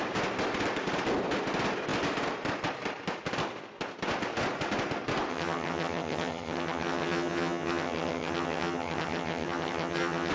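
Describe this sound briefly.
Fireworks crackling: a dense, continuous run of rapid pops, loud throughout.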